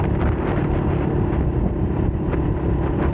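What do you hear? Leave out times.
Rusi KRY 200cc dirt bike engine running steadily while riding.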